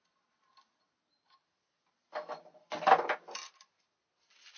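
Metal clinks and knocks from a percussion muzzle-loading double rifle being handled: a few light clicks, then a quick cluster of metallic knocks with a ringing tone about two and a half seconds in, and a soft scraping hiss near the end.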